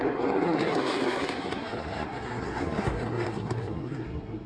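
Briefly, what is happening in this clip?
Low-flying military aircraft passing close overhead.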